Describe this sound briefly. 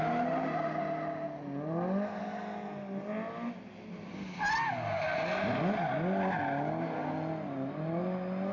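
BMW M3 engine revving up and falling back again and again as the car is driven hard through tight turns, with tyres squealing and skidding.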